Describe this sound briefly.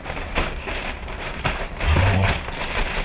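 A Bernese mountain dog restless in labour, moving about a wooden whelping box: her paws scuffing and rustling the sheet bedding and towel.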